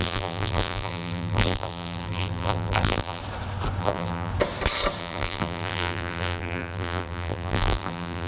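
Hand ratchet clicking in short bursts, about eight spread over ten seconds, as the bolts holding a new rear disc brake caliper to its mounting bracket are run in and tightened.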